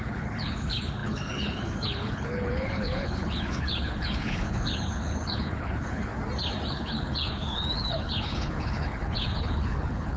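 Small birds chirping: many short high chirps, about two a second and irregular, with a few brief warbled notes, over a steady low outdoor background hum.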